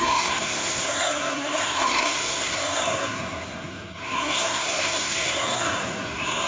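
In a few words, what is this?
electric planer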